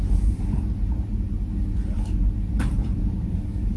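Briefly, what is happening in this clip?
Steady low rumble of stable background noise.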